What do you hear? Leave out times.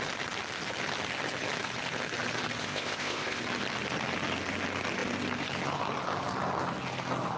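Heavy rain falling steadily on wet ground and a flooded road, an even hiss mixed with running runoff water.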